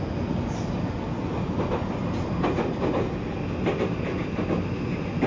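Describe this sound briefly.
Inside a Tokyu 3020 series electric train car running at speed in a tunnel: a steady low rumble of wheels on rail with scattered sharp clicks and knocks. The car's air conditioning runs underneath.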